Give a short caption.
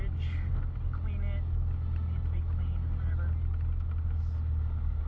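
Dodge pickup's Cummins diesel engine heard from inside the cab while driving, a steady low drone.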